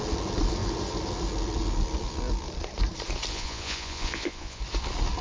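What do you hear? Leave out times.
Wind buffeting the microphone of a bicycle-mounted camera while riding, with tyre noise on pavement and concrete.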